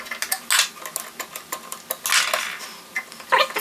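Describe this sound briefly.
Irregular metal clicks, clinks and rattles of hand work on a Vacon CX industrial variable frequency drive.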